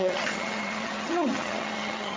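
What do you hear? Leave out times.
Steady whirring of a running household electric motor: an even rushing noise over a constant low hum and a thin high whine, unchanged throughout.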